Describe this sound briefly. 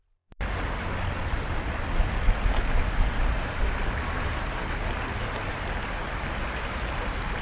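Steady rushing of a flowing stream.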